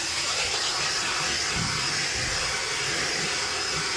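Handheld butane torch flame hissing steadily as it is passed over wet acrylic pour paint, heating the surface to bring up cells and fine lacing.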